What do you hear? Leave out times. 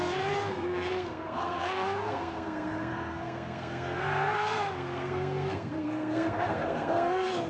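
Off-road race buggy's engine revving hard and easing off again and again as it is driven flat out around a dirt track, the pitch climbing and dropping repeatedly.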